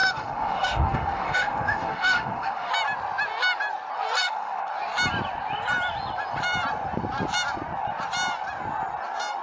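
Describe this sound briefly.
A large flock of geese honking.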